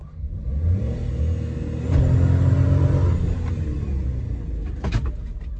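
Maruti Suzuki Wagon R engine heard from inside the cabin, revving up hard as the car launches from a standstill. It is loudest about two to three seconds in, then the revs fall away as it eases off, with a sharp click shortly before the end.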